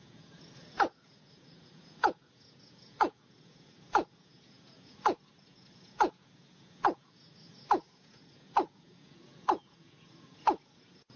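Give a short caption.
Watercock calling.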